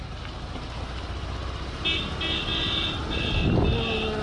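Motorcycle riding along a road, with a steady low engine and wind rumble. About two seconds in, a vehicle horn starts honking in a quick series of short toots.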